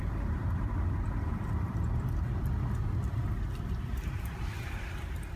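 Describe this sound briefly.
Low, steady rumble of a car heard from inside the cabin while driving.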